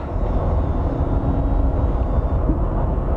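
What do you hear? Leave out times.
WMATA Metro railcar running at speed, heard from inside the car: a steady rumble of wheels on rail, with a faint steady tone that comes and goes.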